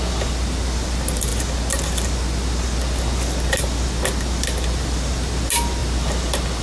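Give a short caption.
Irregular sharp metallic clicks of a thin Peterson Gem hook pick working the pin stacks of a brass half Euro cylinder under tension, some clicks louder than others.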